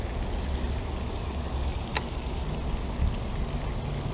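Steady low rumble of wind on the microphone, with a single sharp click about halfway through.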